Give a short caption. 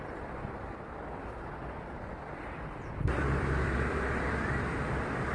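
A Jakarta–Bandung KCIC400AF high-speed electric train passing at speed on a viaduct.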